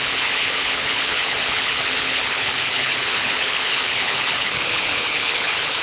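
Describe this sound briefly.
Angle grinder fitted with a wire cup brush, running steadily against a rusty steel hammer head: a steady high-pitched whine over a scratchy hiss as the bristles strip the rust. The tone shifts several times as the brush moves to different parts of the head.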